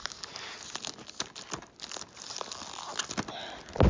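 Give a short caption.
Plastic shrink-wrap being torn and peeled off a DVD case by hand: a long run of crinkling and tearing with many small clicks.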